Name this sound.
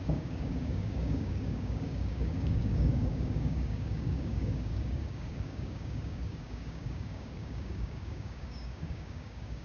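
thunderstorm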